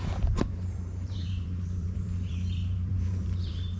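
Birds chirping in short, scattered calls over a steady low hum, with two sharp knocks right at the start.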